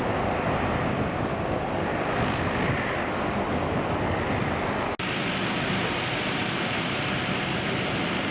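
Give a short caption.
Jet engines of a Boeing 777 rolling along the runway with its spoilers raised, a steady rushing roar.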